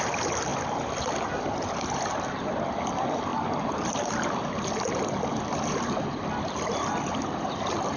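Steady wash of water and wind noise with a few faint, scattered clicks.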